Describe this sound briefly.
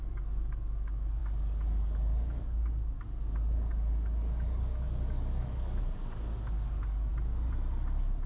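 Semi-truck diesel engine running, heard inside the cab as the tractor-trailer moves slowly through a lot: a steady low rumble with road and cab noise.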